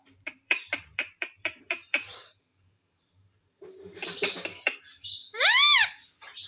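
Indian ringneck parakeet making a quick run of sharp clicks, then chattering, then a loud whistle that rises and falls, the loudest sound here, followed by more chatter.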